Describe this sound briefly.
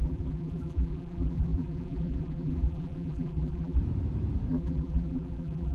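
Steady low rumble of an Airbus A320-214's CFM56 turbofan engines and airflow, heard inside the passenger cabin in flight.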